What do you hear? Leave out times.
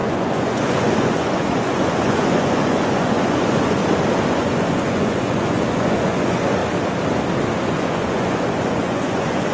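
Seawater rushing and spilling over low lava-rock ledges into tide pools.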